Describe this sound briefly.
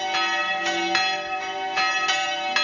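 Several church bells pealing together, a steady run of overlapping strokes of a few different pitches ringing on without a break.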